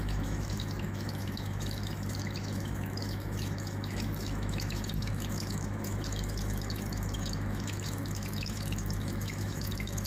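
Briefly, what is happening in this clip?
Aquarium water bubbling and dripping: a busy patter of tiny splashes over a steady low hum.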